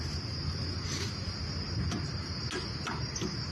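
Dry grass snapping and crackling in a few sharp clicks, mostly in the second half, as grass is pulled by hand from the clogged rotor of a walk-behind rotary tiller. A steady high insect drone runs underneath.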